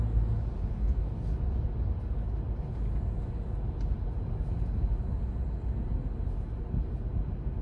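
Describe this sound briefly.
Steady low rumble of a car's road and engine noise, heard from inside the moving car's cabin.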